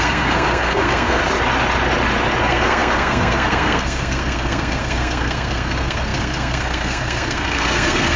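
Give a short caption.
Minibus engine idling steadily.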